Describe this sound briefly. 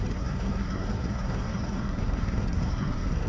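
Engine-driven welding machine on a welding rig truck running steadily.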